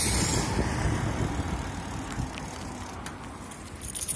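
Low rumble of wind on the microphone and road noise from a moving mountain bike, fading gradually, with a few light rattling clicks near the end.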